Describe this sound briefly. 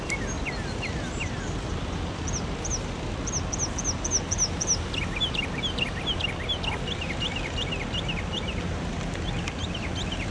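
Steady low rumble of an approaching Norfolk Southern diesel locomotive.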